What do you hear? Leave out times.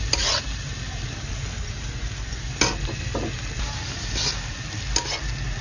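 Rice vermicelli and prawns sizzling in a hot, oiled nonstick wok as they are stir-fried, with irregular scrapes and taps of the spatula against the pan.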